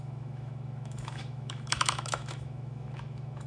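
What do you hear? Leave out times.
Phone handled close to its microphone.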